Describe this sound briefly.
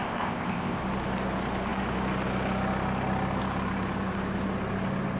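Wood fire in a steel fire bowl.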